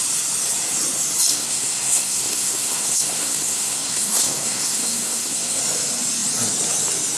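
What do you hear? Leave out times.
Garden hose spray nozzle hissing steadily.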